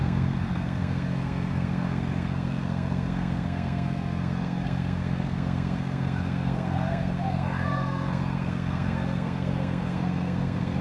neoscenes: street party and generator